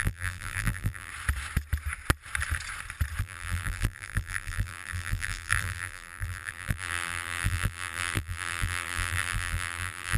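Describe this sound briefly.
Downhill mountain bike descending a rocky dirt trail, heard from a helmet camera: a constant rush of wind on the microphone with many irregular clunks and rattles as the bike hits rocks and bumps.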